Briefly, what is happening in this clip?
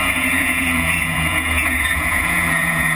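Racing pickup truck's engine heard from inside the cab at race pace, loud and continuous, its pitch climbing and dropping again and again as the truck accelerates and slows for corners.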